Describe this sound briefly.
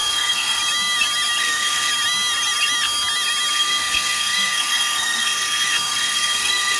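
Snapmaker's stepper motors whining as the blade-holder module cuts puzzle shapes into foam board.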